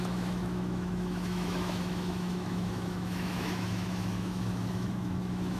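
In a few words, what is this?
lake waves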